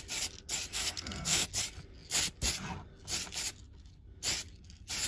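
Aerosol spray can of TS-46 light sand paint hissing in a quick series of short bursts, often in pairs, a couple each second, as paint is applied to the models in light passes.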